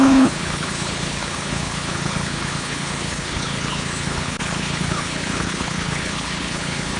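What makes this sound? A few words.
cow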